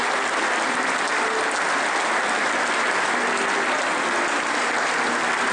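Steady applause from a chamber full of legislators welcoming guests, with no break throughout.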